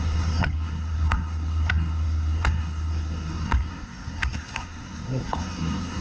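Eight sharp, short knocks at uneven intervals, about one every half second to second, over a steady low hum.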